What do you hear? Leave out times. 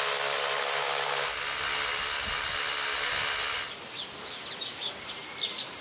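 Power drill boring a hole into the stone wall for a shade-sail wall fixing.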